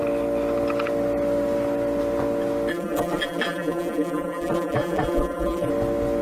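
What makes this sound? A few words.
potato masher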